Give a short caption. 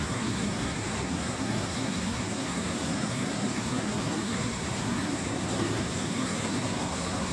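Combine harvester running steadily while its unloading auger empties the grain tank into a trailer: a continuous, even machine drone.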